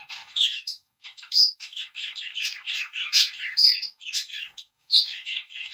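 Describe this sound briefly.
Budgerigar warbling and chattering.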